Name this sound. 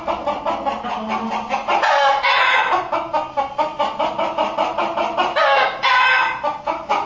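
rooster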